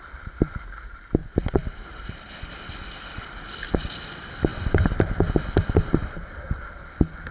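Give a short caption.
Skis sliding and scraping over packed snow on a downhill run.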